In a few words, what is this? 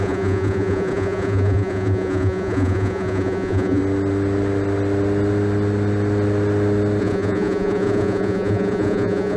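RC plane motor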